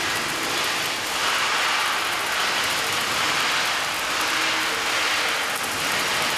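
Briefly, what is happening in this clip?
Robotic arc welding on a steel wall.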